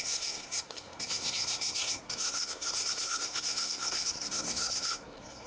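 Wire brush scrubbing the brake pad seats of a car's brake caliper carrier in rapid back-and-forth strokes, bristles rasping on metal, cleaning rust and crud from where the pads sit. The scrubbing stops about a second before the end.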